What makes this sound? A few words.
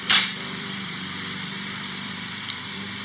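motor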